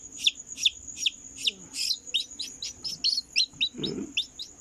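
Newly hatched Peruvian chicken chick peeping: a steady string of short, high, falling peeps, about two or three a second, that come faster and less evenly from about halfway through.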